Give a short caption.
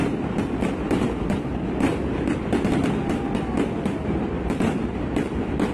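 Fireworks crackling and popping without a break, a dense rapid run of small bangs over a steady rumble, as a display goes off with heavy smoke.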